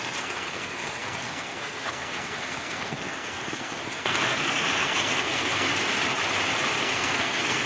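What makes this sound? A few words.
rain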